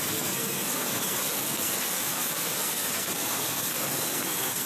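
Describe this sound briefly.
Steady, drenching rain falling.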